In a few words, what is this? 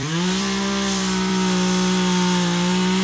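chainsaw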